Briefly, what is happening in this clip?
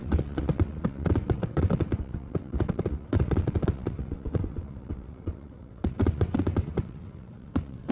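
Aerial fireworks bursting in rapid volleys of sharp cracks and bangs.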